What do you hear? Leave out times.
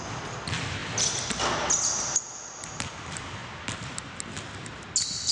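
A basketball bouncing on a hardwood gym floor during one-on-one play, with repeated sharp impacts and short high-pitched sneaker squeaks. The sound breaks off abruptly in a few places.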